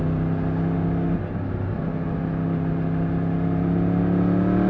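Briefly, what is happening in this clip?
2020 Yamaha MT-10's crossplane inline-four engine under way.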